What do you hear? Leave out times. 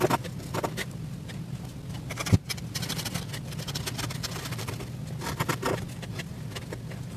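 Monami Plus Pen 3000 fibre-tip pen scratching on paper in quick, short hatching strokes, coming in dense runs of rapid scratches with brief pauses between.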